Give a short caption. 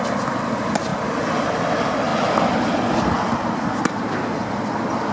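Tennis balls struck by racquets in a baseline rally.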